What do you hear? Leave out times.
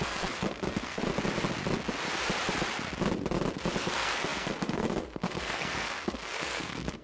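Fireworks display: a dense, continuous barrage of aerial effects launching and bursting, bangs and crackle overlapping with hardly a gap.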